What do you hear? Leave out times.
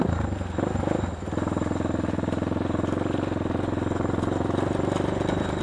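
Small motorcycle engine running steadily at low speed along a rough dirt track.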